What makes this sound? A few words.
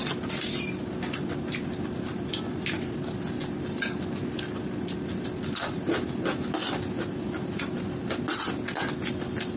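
spoon and plate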